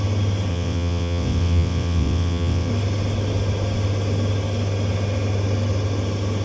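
Haas CNC vertical milling machine powered up and idling: a steady low hum under an even fan-like hiss, with one soft knock about one and a half seconds in.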